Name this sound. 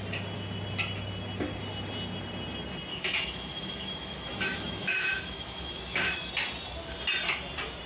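tyre changer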